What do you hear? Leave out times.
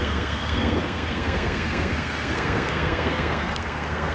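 Tractor engine running steadily while hauling a loaded trailer of big square hay bales.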